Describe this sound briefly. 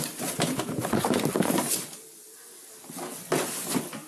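Handling noise.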